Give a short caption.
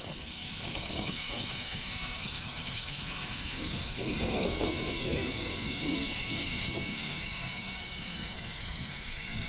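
Miya Epoch CX-4NP electric fishing reel's motor whining steadily as it winds line in under load from deep water.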